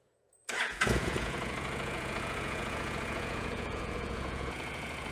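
Honda CTX700N's 670 cc parallel-twin engine starting about half a second in, catching almost at once and idling steadily, then switched off near the end. It is run briefly after an oil change to fill the new oil filter with oil.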